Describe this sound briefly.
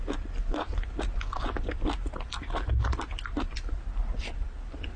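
Close-miked eating of soft cream cake from a spoon.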